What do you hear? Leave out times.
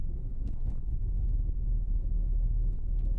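A moving road vehicle: a steady low rumble of engine and road noise.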